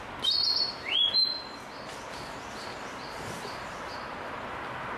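Male narcissus flycatcher singing one short phrase about half a second in: a few clear, high whistled notes and then a slurred whistle that rises and falls, over a steady background hiss.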